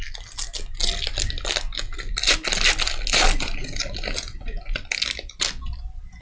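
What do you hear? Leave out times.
Wrapper of a 2017 Playoff football trading-card pack being torn open and crinkled by hand: a run of short crackling tears and crumples.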